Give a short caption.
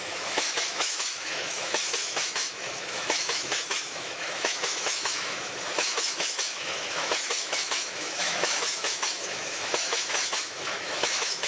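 Freight train of oil tank wagons rolling past close by, its wheels clattering over the rail joints in repeated clusters of clacks over a steady running noise.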